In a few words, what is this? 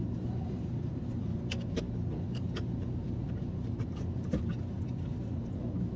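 oil pan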